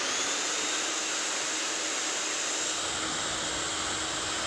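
Titan corded SDS hammer drill's brushed motor running free with no load, in drill mode with no hammer action, on a test run after its faulty trigger switch was replaced. The motor speeds up again just after the start, holds a steady high whine, and begins to wind down as the trigger is released at the very end.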